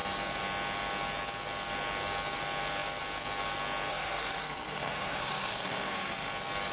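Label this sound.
cricket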